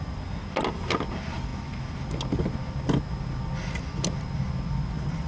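Sharp metallic clicks of a hand wire crimper/stripper tool and wires being handled, the loudest a quick pair about half a second in, with a few lighter clicks after, over a steady low rumble.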